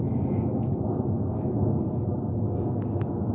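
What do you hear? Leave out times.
Twin-engine jet airliner passing low overhead with its landing gear down: a steady, deep rumble of jet engine noise.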